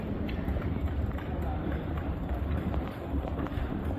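Footsteps on the hard, polished floor of an airport terminal hall: a few light, irregular clicks over a steady low hum of the large hall.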